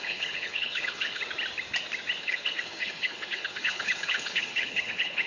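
Outdoor insect and bird chorus: a steady high insect hum under a rapid, continuous run of short chirps, about eight a second.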